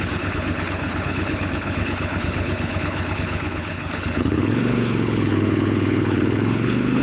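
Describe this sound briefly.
Triumph Scrambler 1200 XC's 1200 cc parallel-twin engine idling.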